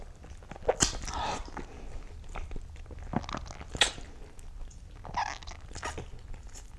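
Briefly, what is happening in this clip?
Close-up eating sounds of a person biting into and chewing roasted sweet potato: irregular wet smacks, clicks and mouth noises.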